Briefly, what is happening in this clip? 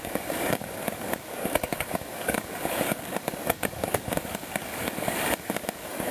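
Aerial fireworks display: a continuous rapid barrage of shell bursts and crackling.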